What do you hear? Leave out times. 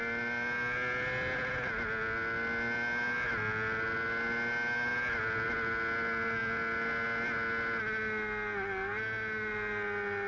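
Honda sportbike engine heard from onboard at track pace: the revs fall, climb, fall and climb again in long sweeps through the corners.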